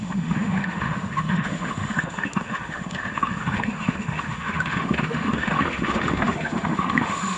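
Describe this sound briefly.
Scuba regulator breathing heard underwater: short hissing inhalations alternating with long bubbling exhalations, about four breaths in all.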